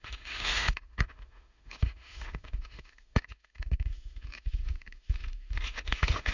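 Close handling noise on a camera mounted on a radio-control model plane. It starts suddenly about half a second in, with scraping and rubbing against the airframe and camera and several sharp knocks, as the plane is picked up out of the grass and handled.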